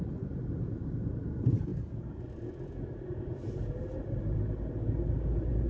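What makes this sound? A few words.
car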